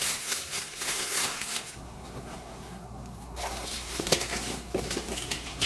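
Clear plastic packaging bag crinkling and rustling as it is handled and pulled off a canvas tote bag. The crinkling is faint, eases off for a second or so in the middle, then picks up again.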